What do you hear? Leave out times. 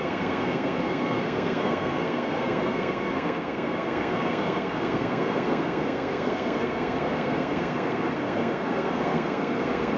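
Israel Railways double-deck passenger train at an underground station platform: a loud steady running rumble.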